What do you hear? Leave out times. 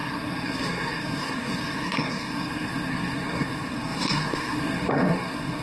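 Three sharp knocks of small tools and the wooden slingshot frame being handled and set down on a workbench, the third the loudest with a short ringing tail, over a faint steady room hiss.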